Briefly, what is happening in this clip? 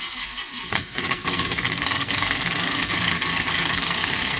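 Cordless DeWalt impact driver turning a long bolt that presses the gearbox shaft out of a tool eye motor housing.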